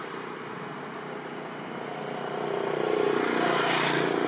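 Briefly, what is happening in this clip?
Road traffic: a motor vehicle passes.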